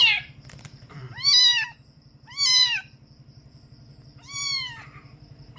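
A young kitten meowing five times, short high calls about a second or so apart, each falling in pitch at the end. It is a kitten just brought from a neighbour's house, which the owner says is calling because it does not yet know the place.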